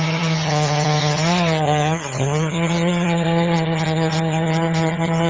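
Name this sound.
chainsaw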